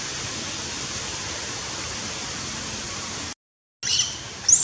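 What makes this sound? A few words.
animal calls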